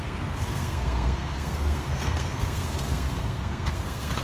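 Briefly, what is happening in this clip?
Steady low outdoor rumble on a hand-held phone microphone, with a few faint clicks.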